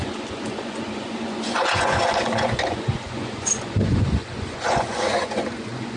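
Hands working in a potted dish garden among pebbles, shells and plant leaves: two stretches of rustling and scraping, and a few sharp clicks, over a steady low hum.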